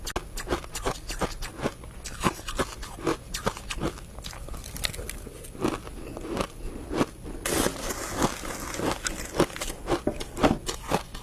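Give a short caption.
Close-miked crunching and chewing of crushed ice coated in frozen matcha powder, a dense, continuous run of crisp cracks and crackles from bite after bite.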